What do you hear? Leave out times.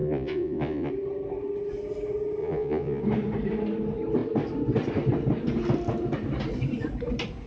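Kintetsu 6020-series electric train pulling away and accelerating.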